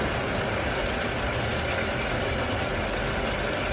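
Gas burner and a pot of beef simmering on low heat: a steady low hum and hiss with no distinct sizzles or knocks.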